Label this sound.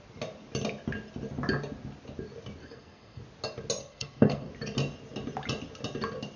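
whisk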